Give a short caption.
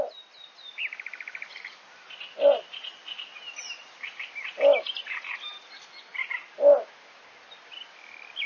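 Little bittern calling.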